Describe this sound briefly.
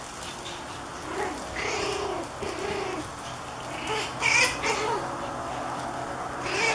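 Pomeranian puppies vocalising as they play: a run of short, arched whining calls.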